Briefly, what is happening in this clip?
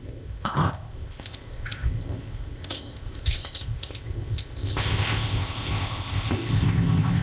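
A knock and light clinks of metal cookware.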